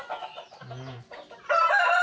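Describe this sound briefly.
Domestic chickens clucking repeatedly in short calls.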